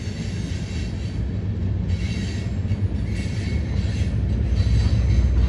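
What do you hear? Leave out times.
Freight train tank cars rolling past on the rails, the steel wheels squealing with high, steady tones over a rolling rumble.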